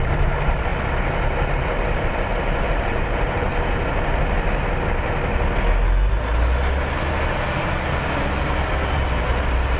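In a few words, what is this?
truck engine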